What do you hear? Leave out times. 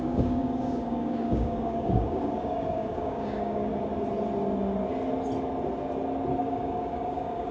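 Yokohama subway 3000A-series train with Mitsubishi GTO-VVVF inverter drive heard running from inside the car. A steady high whine sits over lower inverter tones that shift in pitch in steps.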